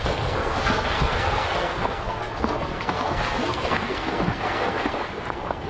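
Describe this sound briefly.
Surfski paddle blades splashing into the sea stroke after stroke, with water rushing along the hull and wind buffeting the microphone.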